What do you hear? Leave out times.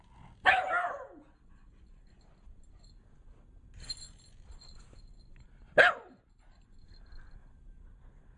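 Shiba Inu barking a few times in short, sharp barks.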